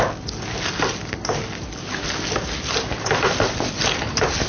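Minced beef, bread and onion being kneaded, soft wet squelches and pats at an uneven pace with a few sharper clicks.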